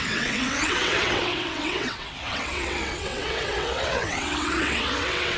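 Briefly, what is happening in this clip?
Traxxas E-Revo 2.0 RC monster truck driving, its brushless electric motor and drivetrain whining and rising and falling in pitch with the throttle, over tyre noise on concrete.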